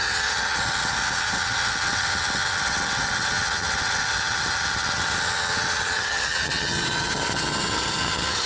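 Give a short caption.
High-voltage Cockcroft-Walton multiplier rig running: a steady electrical buzz and hiss with a high whine that shifts in pitch a few times.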